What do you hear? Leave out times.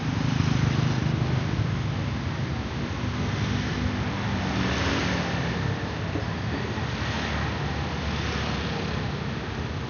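Street traffic, mostly motor scooters and motorbikes going by: a steady engine hum and tyre noise.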